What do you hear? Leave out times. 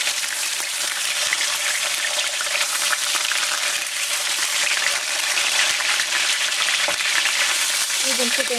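Two chunks of deer leg meat searing in very hot oil, a steady sizzle of frying.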